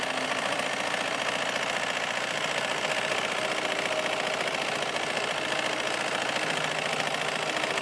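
Domestic sewing machine running fast and steadily, a loud continuous clatter of rapid needle strokes.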